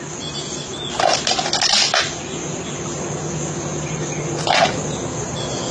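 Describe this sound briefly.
An alligator crunching prey in its jaws.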